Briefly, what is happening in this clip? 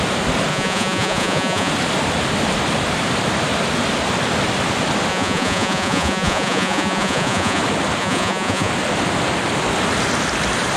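Whitewater river rapids rushing, a steady, unbroken wash of water noise.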